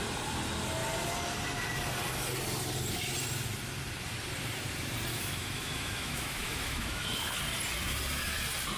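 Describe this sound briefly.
Busy city street traffic: a steady hum of passing motorbike and car engines.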